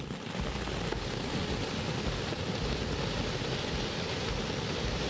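Ground fountain firework (anar) spraying a tall cone of sparks, making a steady, even rushing hiss.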